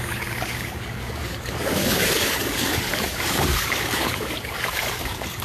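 A hooked trout thrashing and splashing in the shallow water at the rocky edge as it is brought in, the splashing getting louder about one and a half seconds in.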